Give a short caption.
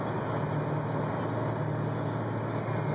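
Steady cabin noise of a Jeep Grand Cherokee with a 5.7-litre Hemi V8 cruising at highway speed, about 80 mph at around 2,000 rpm: a low engine hum under tyre and wind noise.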